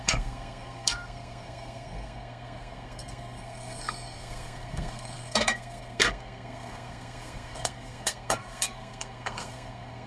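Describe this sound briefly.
Metal clinks and taps of a stainless camping pot, its lid and a spoon and bowl being handled on a wooden table, over a steady low hum.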